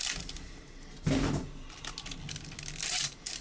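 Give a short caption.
Foil trading-card pack wrappers being torn open and crinkled one after another in quick rasping rips, about half a dozen in all.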